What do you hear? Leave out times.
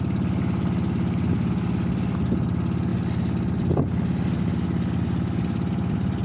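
Outrigger fishing boat's engine idling steadily.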